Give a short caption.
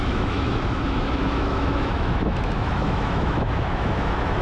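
Steady wind rush on the microphone of a moving motorcycle, with the motorcycle's running and road noise beneath it.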